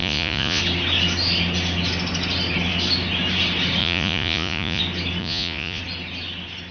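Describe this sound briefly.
Exhibition budgerigars chattering and warbling continuously, a dense mass of small chirps and squawks, over a steady low hum.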